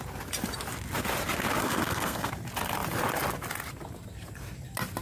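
Plastic sack rustling and crinkling in bursts as it is handled and held open, with one sharp click near the end.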